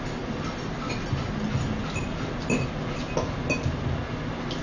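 Metal forks clinking against dishes and a bowl during a meal: a few separate sharp clinks, the loudest a little past the middle.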